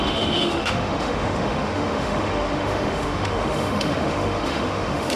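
Electric fan running, a steady whooshing noise, with a few short clicks from eating rice and greens by hand off a plate.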